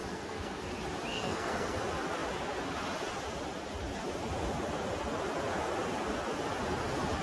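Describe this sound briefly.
Ocean surf breaking on a sandy beach: a steady rush of waves washing in and out.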